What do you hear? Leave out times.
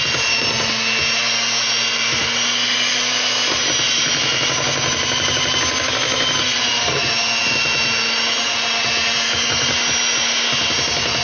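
Electric hand mixer running steadily at one speed, its beaters whipping thick pound cake batter in a stainless steel bowl, with a constant motor whine and hum.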